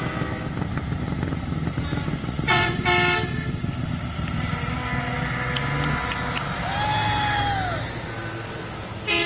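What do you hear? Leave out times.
Semi trucks' air horns blasting again and again as the rigs pass, over the low sound of diesel engines running.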